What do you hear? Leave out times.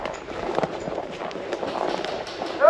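Footsteps crunching over a conifer forest floor of needles and dead twigs, with twigs snapping in sharp cracks and the rustle of clothing and gear as people walk.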